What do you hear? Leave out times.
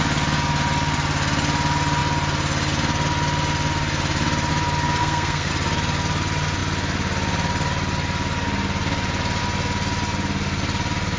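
Small MT8-070 MINI tractor's engine running steadily under load while pulling a plough, with a faint steady whine above the engine note.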